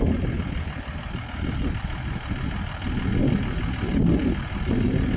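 A 4x4 jeep's engine running under load as it crawls up a steep, rocky off-road climb, swelling briefly a couple of times about three and a half seconds in.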